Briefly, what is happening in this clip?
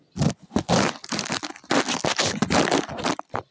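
Phone handling noise: the phone's microphone rubs and scrapes while the phone is set down and propped on the floor.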